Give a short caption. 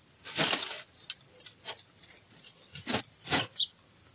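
Palm-frond strips crackling and rustling in irregular snaps as they are bent, woven and tied into a nest basket, with faint bird chirps and a steady high-pitched hiss behind.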